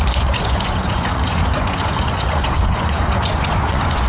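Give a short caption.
Steady trickling, rushing noise like running water, over a low rumble.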